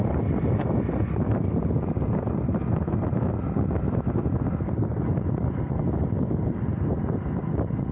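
Steady wind rushing over a phone microphone held out from a moving vehicle, with road and engine noise beneath.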